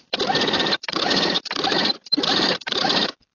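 Sewing machine stitching a seam in several short runs, each under a second, with the rapid ticking of the needle strokes.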